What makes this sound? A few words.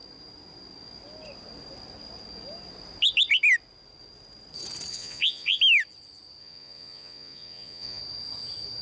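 bulbul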